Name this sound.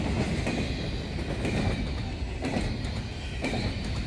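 freight train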